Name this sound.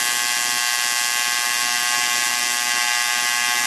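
welding arc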